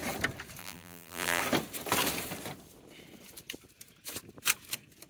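Live catfish flopping and slapping on the aluminium floor of a boat as they are handled. There is a burst of thrashing at the start and another about a second in, then scattered light knocks.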